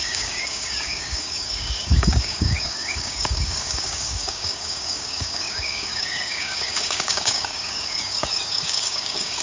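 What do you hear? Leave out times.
Outdoor ambience of a steady, high-pitched pulsing insect trill with scattered small bird chirps.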